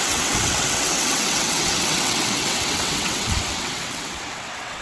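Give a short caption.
Mountain waterfall rushing steadily as it cascades over rocks, with a few low wind buffets on the microphone.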